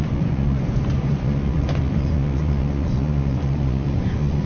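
Steady low rumble of jet engines and rushing air heard inside an airliner cabin as the plane descends on approach to land.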